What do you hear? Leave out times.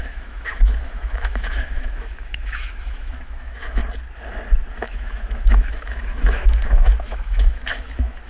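Seawater splashing and sloshing around a GoPro camera in its waterproof housing as a longboard moves through whitewater. It is muffled for the first moment while the camera is underwater. A constant low rumble runs under irregular sharp splashes.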